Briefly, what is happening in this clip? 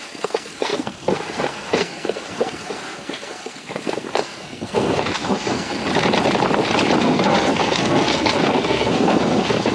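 Electric mountain bike riding down a dirt forest trail: tyre noise on the dirt with frequent rattles and knocks from the bike over roots and bumps.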